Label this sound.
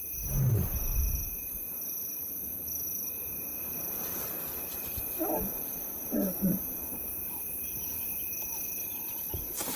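lion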